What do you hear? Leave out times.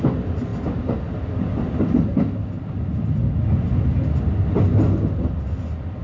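HB-E300 series hybrid train heard from its driver's cab, running slowly with a steady low rumble.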